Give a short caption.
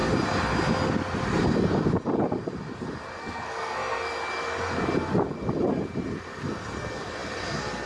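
Twin turbofan engines of a Bombardier CRJ-type regional jet running as it rolls along the runway: a steady jet roar with a thin high whine, and an uneven low rumble that swells and fades.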